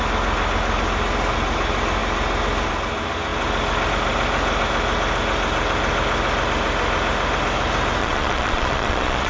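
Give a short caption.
John Deere tractor engine idling steadily.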